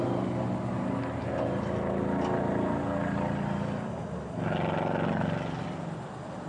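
Grapple truck's engine running steadily under hydraulic load as the boom and tongs work, swelling louder for about a second just before the five-second mark.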